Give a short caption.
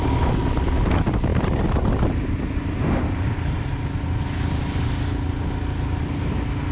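Riding sound from a Royal Enfield Himalayan 411 motorcycle on a gravel road.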